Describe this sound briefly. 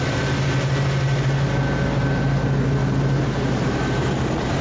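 Boat's Volvo Penta engine running steadily under way with a constant low hum, under a loud rush of water and spray along the hull.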